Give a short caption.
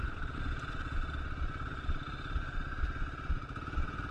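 Sport quad engine running while riding over sand, the revs rising and falling with the throttle, with wind rumble on the microphone.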